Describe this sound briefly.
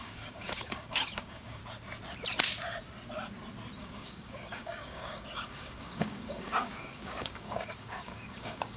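Dutch Shepherd barking during bite-work training.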